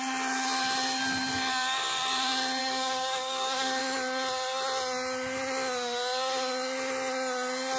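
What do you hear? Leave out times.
Husqvarna 128R brushcutter's small two-stroke petrol engine running at high revs while cutting.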